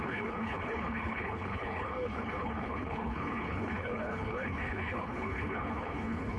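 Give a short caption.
President Lincoln II+ CB radio on channel 19 AM receiving a weak, noisy transmission: steady hiss with a voice buried too deep to follow.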